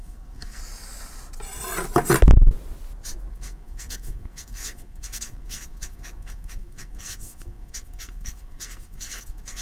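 Felt-tip marker writing and drawing on paper, a run of short separate strokes as letters and arrows are put down. One loud thump comes about two and a half seconds in.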